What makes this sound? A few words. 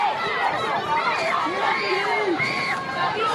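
crowd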